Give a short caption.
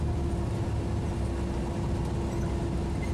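Cessna 172's engine and propeller heard from inside the cabin on final approach.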